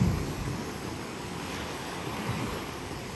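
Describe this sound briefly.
Sea surf washing onto a sandy beach as a steady rushing noise.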